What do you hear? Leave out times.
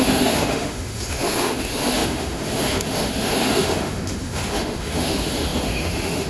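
Electric RC truck with a brushless motor driving hard over loose gravel: the motor whines in surges as the throttle comes on and off, with the tyres scraping and spraying stones.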